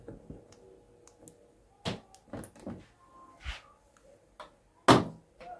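Altus front-loading washing machine being set: its program dial turned and control buttons pressed, giving a scattering of soft clicks and knocks, with one sharper knock about four and a half seconds in.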